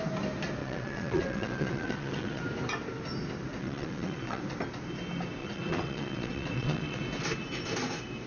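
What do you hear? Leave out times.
Tyre-shop workshop noise.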